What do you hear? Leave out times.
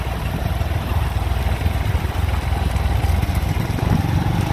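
Motorbike riding heard from the saddle: wind rushing over the phone microphone, with the bike's engine running underneath.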